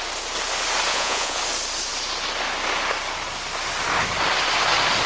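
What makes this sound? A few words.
wind noise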